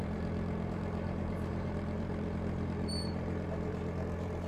Jezioro Wdzydze - Rejs 2
Dźwięk nagrany podczas Rejsu w ramach projektu : "Dźwiękohistorie. Badania nad pamięcią dźwiękową Kaszubów".
Zabrody, Poland, 13 June